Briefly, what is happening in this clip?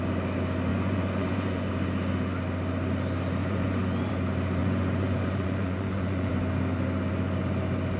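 Komatsu GD505A motor grader's diesel engine running steadily, its pitch and level even throughout.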